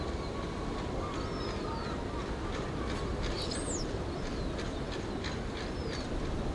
Seagulls at West Bay
hear waves in distance and someone repairing their boat. WLD 2011
Bridport, Dorset, UK